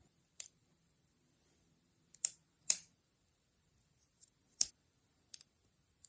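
Hard plastic Gunpla model-kit parts, the backpack wing pieces of an MGSD Freedom Gundam, clicking and snapping as they are handled and pressed together: about six sharp clicks, the loudest two in quick succession near the middle and one more a couple of seconds later.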